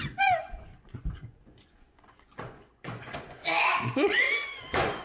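People making wordless disgusted groans and "ugh" noises while chewing a bite of snack cake they dislike, with soft chewing noises in between and a short, sharp puff of breath near the end.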